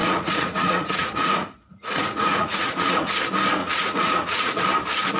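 Freshly hand-filed handsaw cutting across a piece of hard timber in quick, even back-and-forth strokes, about four a second, with a short break about one and a half seconds in.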